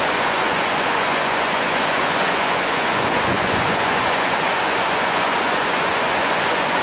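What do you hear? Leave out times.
Water rushing steadily through river sluice gates.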